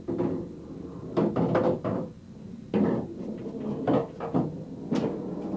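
Pool balls clacking: the cue striking the cue ball, then a scattered series of sharp knocks as balls hit each other and the cushions, over steady background noise.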